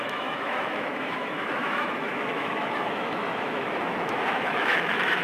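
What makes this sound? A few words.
jet aircraft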